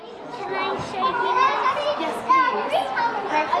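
A group of young children talking over one another, their high voices overlapping, fading in over the first half second.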